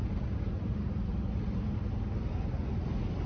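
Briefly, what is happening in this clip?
Volkswagen Kombi van on the move, its engine running steadily with road and wind noise, heard inside the cab.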